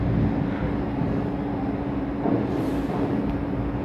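Steady background hum with a low rumble and a faint even hiss, holding one tone throughout a pause in the narration.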